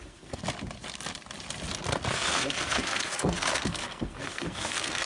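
Clear plastic fish-transport bag crinkling and rustling as it is handled and worked open by hand, quiet at first and getting busier and louder about one and a half seconds in.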